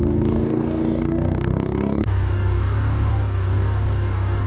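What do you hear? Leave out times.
ATV engine running on the move, its pitch rising and falling with the throttle.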